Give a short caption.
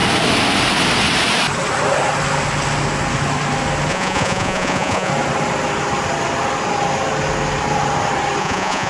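Washworld touchless car wash's high-velocity water jets spraying a car, a loud steady hiss of water.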